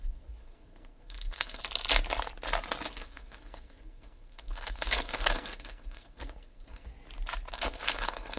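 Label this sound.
card pack wrapper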